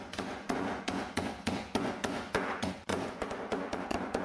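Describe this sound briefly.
Wooden rolling pin repeatedly bashing Nice biscuits inside a plastic bag on a benchtop, crushing them into fine crumbs.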